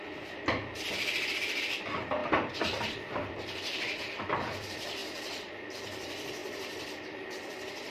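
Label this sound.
hand scrubbing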